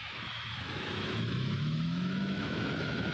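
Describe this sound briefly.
Road traffic heard from a moving scooter: a steady rush of wind and engine noise.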